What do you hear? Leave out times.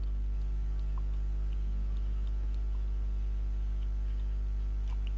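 Steady electrical mains hum, about 50 Hz with a ladder of overtones, unchanging throughout, with a few faint scattered ticks over it.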